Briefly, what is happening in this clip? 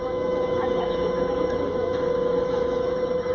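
Guadalajara light rail train's door-closing warning tone.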